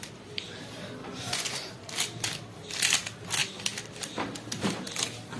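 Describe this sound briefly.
Plastic 3x3 bubble cube being twisted by hand.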